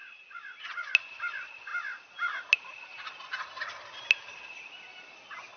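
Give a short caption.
Wild turkeys calling.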